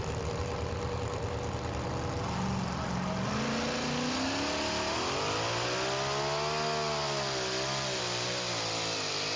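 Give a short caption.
Supercharged engine of a two-wheel-drive Chevrolet pulling truck running at full throttle while dragging a weight-transfer sled.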